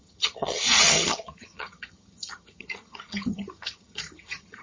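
Close-miked eating of spaghetti: a long wet slurp of noodles about half a second in, then chewing with small wet mouth clicks. A dull thump about three and a half seconds in is the loudest sound.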